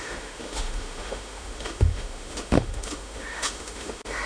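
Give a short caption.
Close-miked eating sounds: chewing and wet mouth sounds with fingers squishing rice and curry gravy on a steel plate, broken by a few dull thumps and sharp clicks.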